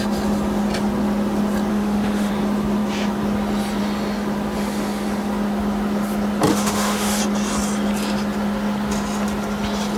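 A steady low hum, with faint rustling and scraping as the wooden clock case is handled and a single light knock about six and a half seconds in.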